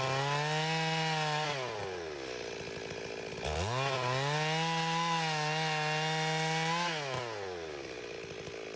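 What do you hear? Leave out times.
Stihl MS 382 two-stroke chainsaw rip-cutting lengthwise into a timber beam.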